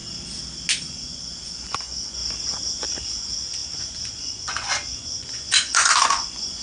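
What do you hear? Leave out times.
Insects chirring steadily in a high, even drone. Over it come a few light knocks and clatters of a plastic cup batted across a concrete floor by cats.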